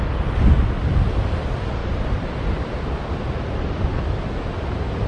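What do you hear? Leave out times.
Wind gusting across the microphone in low, uneven rumbles over a steady rush of ocean surf.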